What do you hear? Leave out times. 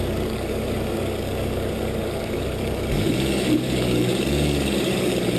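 Wind rushing over the microphone and the steady drone of a following motor vehicle's engine at road speed.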